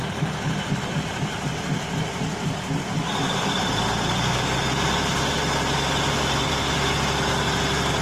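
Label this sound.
diesel train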